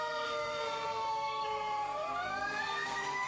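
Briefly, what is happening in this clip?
Several fire trucks' sirens wailing together as the trucks pass, overlapping pitches sweeping up and down.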